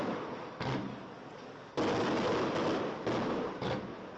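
Aerial firework shells bursting in a display: a loud bang about two seconds in, with smaller reports shortly before and twice near the end, each followed by a fading crackle and rumble.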